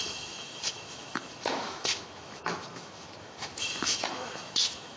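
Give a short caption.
Tennis racquet striking balls on a hard court.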